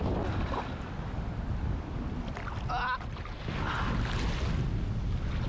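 Wind buffeting the microphone in a heavy low rumble over surf washing in shallow water; a wave surges up with a rush of hissing water about three and a half seconds in.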